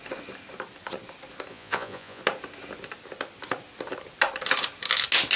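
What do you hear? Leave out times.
Hand screwdriver driving screws into the plastic base of a portable fan heater: irregular small clicks and scrapes of the screws and the plastic housing being handled, with a few sharper clicks and a brief rustle along the way.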